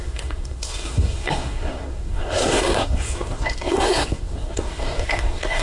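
Two noisy slurps of hot soup from a wooden spoon, about two and a half and three and a half seconds in. Around them, wooden chopsticks and spoon tap the black stoneware bowl in light clicks that ring briefly, several in quick succession near the end.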